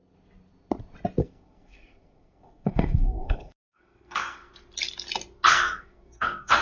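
Aluminium foil crinkling in several short bursts as hands pick up and handle soft lumps of dog-treat mixture on it, after a few knocks and a louder handling bump.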